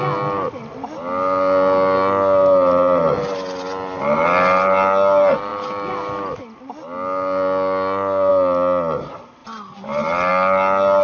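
African buffalo bellowing in distress while under lion attack: about five long, loud, drawn-out calls in a row, each dropping in pitch at its end.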